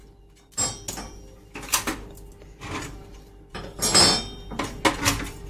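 Metal parts of a new gas stove's burners clinking and clattering as they are handled and set down: a string of sharp clanks, with a longer rattling scrape about four seconds in.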